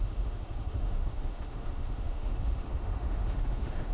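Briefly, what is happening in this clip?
Honda Grom's 125 cc single-cylinder engine running through a Two Brothers Racing S1R carbon full-system exhaust with the baffle fitted, on the move.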